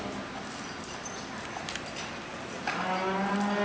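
Cattle mooing: one long steady call tailing off about half a second in, and a second long call starting about three seconds in.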